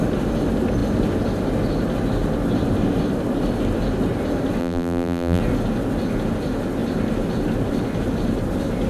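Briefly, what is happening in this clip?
Steady road and engine drone inside a moving Honda car's cabin, even throughout as it cruises along a city street.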